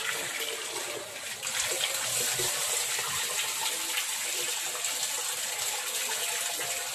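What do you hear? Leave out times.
Tap water running into a metal pot while rice is washed in it by hand, water sloshing and splashing.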